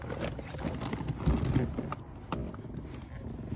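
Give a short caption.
Scattered clicks, knocks and rustling of things being handled and moved about inside a vehicle cab, as someone rummages for a bag.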